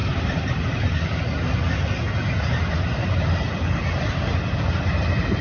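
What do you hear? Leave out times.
Vossloh DE12 diesel-electric locomotive passing close by.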